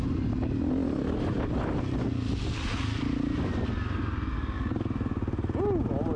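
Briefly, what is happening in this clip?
Honda CRF250F air-cooled four-stroke single-cylinder dirt bike engine running hard at close range, its pitch rising and falling as the throttle is worked through the track's turns.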